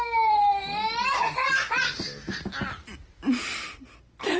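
A toddler crying in a long, high-pitched wail, a put-on cry, broken in the middle by laughter, then wailing again near the end.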